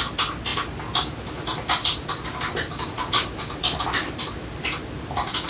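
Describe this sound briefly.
A beagle snuffling through a fleece snuffle mat for her food.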